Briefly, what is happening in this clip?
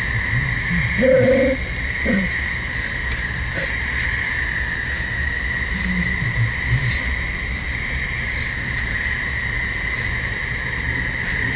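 Crickets chirping steadily.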